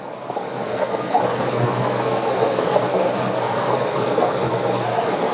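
Water gushing steadily from a tube-well pipe into a brick tank, an even rushing noise.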